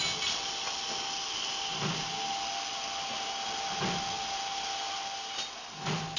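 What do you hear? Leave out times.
CNC electric tube bending machine and its loading robot at work.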